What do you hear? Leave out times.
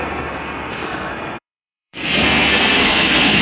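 Street traffic beside a tram line: cars and scooters passing, some swelling and fading, with trams running on the rails.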